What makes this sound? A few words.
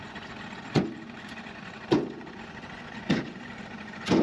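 chainsaw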